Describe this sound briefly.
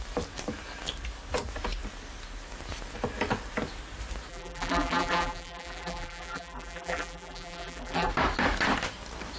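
Wooden mallet tapping a chisel to trim a plaster mold: three runs of four to seven quick sharp taps.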